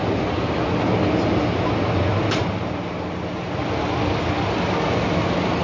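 MTR M-Train electric multiple unit running, heard from inside the car by the doors: a steady rumble with a faint low hum, and one sharp click about two and a half seconds in.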